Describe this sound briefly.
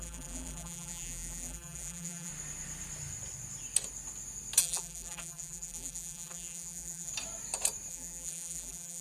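Scattered light metallic clicks of a T-handle socket wrench turning the clutch cover bolts on a Yamaha Byson engine.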